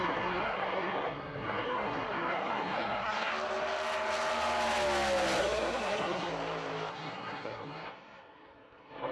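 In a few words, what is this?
drag car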